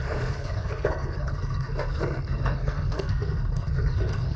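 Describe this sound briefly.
Heavy rain drumming on a car's roof and windshield, heard from inside the cabin as a dense patter of drops over a steady low rumble.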